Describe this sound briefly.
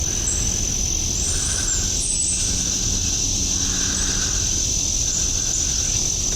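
Insects in a summer forest keep up a steady high-pitched trill.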